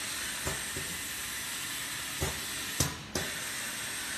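Automatic screen printing machine working through a print stroke: a steady hiss with several short clunks as the squeegee carriage and screen frame move. The loudest clunk comes about three seconds in, the hiss dropping away for a moment and returning with another knock.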